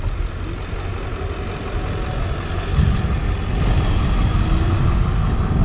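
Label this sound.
car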